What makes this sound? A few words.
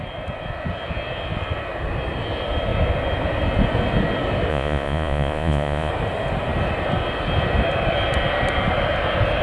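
jet engine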